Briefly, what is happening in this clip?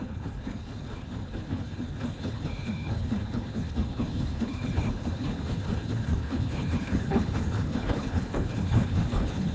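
Steam locomotive hauling a train, a steady low rumble of wheels on rail mixed with the hiss of steam, growing slightly louder.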